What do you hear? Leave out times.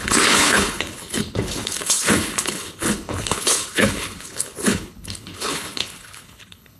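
Thick clay slime being squished and pressed by hand, with dense crackling and clicking in bouts separated by quiet pauses.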